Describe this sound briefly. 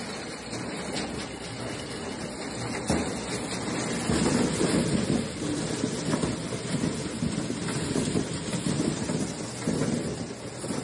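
Ear-corn elevator running: its chain and flights rattle continuously while ears of corn clatter and tumble along the metal trough.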